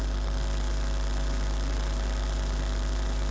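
Steady electrical mains hum.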